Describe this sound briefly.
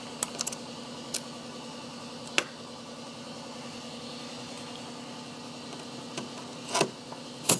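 Steady machine hum in a workshop.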